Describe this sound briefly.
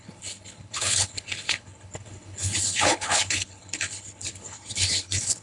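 Handling noise: stereo wiring cables and a plastic dash frame rustling and scraping as they are moved about. It comes in three short scratchy bursts.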